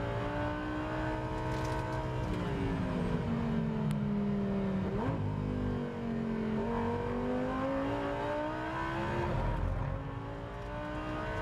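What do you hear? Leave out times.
Lamborghini Super Trofeo race car's V10 engine heard from inside the cockpit at racing speed.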